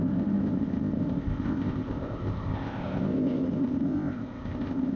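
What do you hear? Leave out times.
Husqvarna TE two-stroke enduro dirt bike engine ridden close-up.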